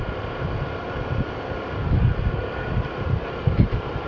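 Wind buffeting the microphone in irregular low gusts while travelling, over the steady running of a vehicle's engine.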